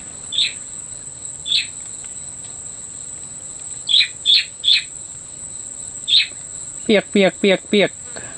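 Steady, high-pitched insect drone from the swamp vegetation. Short falling chirps cut through it every second or so, three come in quick succession about halfway, and a fast run of four pitched calls comes near the end.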